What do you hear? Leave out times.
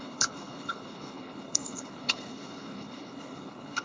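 Light, irregular clicks and taps of small knife parts (pins, the carbon-fibre handle scale and the metal frame) being handled and fitted together while a framelock pocketknife is reassembled, about a dozen in all, over a faint steady hum.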